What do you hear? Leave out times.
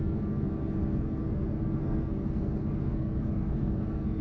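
Cabin noise of a KiHa 283 series diesel railcar running at speed: a steady drone of its diesel engine and running gear, with a constant humming tone over rumbling rolling noise.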